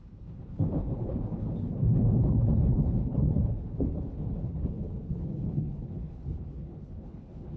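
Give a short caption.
Rain and strong wind outdoors.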